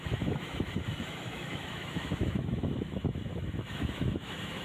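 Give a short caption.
A vehicle's engine and road noise as it travels steadily along a road, with a rough, uneven low rumble.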